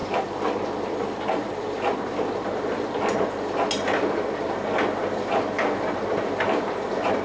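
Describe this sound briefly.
Bosch Logixx WAS32461 front-loading washing machine tumbling a wet load in its drum during the prewash: a steady churning of water and motor.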